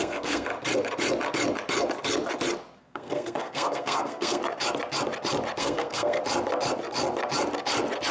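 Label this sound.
carving tool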